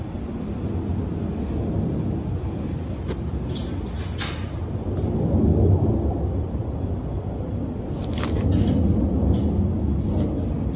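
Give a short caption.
Outdoor ambience picked up by a phone's microphone: a steady low rumble with scattered faint clicks and knocks.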